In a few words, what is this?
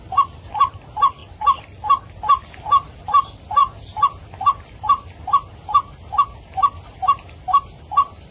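waterhen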